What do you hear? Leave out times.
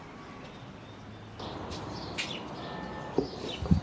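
Clicks and knocks of a watermelon being cut open and handled.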